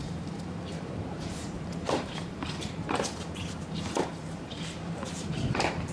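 Tennis ball struck by racquets on a second serve and the rally that follows: three loud, sharp pops about two seconds apart, the first about two seconds in, with a fainter knock between the first two.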